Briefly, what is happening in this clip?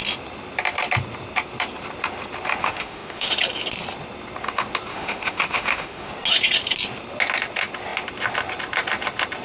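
A run of light clicks, taps and small rattles from a precision screwdriver working screws out of a laptop's plastic bottom case, and small metal screws being dropped into a plastic organizer tray.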